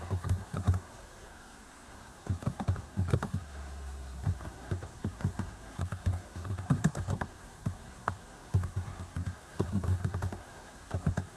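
Typing on a computer keyboard: runs of keystrokes in short bursts with brief pauses between words.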